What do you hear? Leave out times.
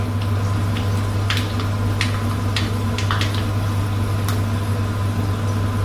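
Dried pla wong fish deep-frying in hot oil in a stainless steel wok: a steady sizzle with scattered sharp clicks as metal tongs touch the fish and the wok. The bubbling is easing, the sign that the moisture has cooked out and the fish is turning crisp. A steady low hum runs underneath.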